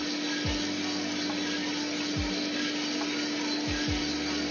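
Mill City 1 kg gas-fired drum coffee roaster running at the yellowing stage of a roast, with the burner near full gas: a steady whir of the blower and turning drum over an even hiss, with a constant hum.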